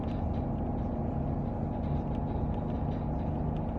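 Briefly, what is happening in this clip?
Steady engine and road rumble heard from inside a moving vehicle.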